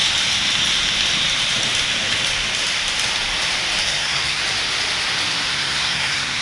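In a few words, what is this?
model train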